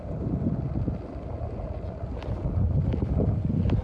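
Wind noise on the microphone: a low, steady rush that gets louder near the end, with a few faint clicks.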